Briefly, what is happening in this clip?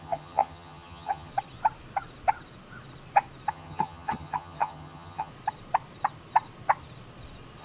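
Osceola wild turkeys calling.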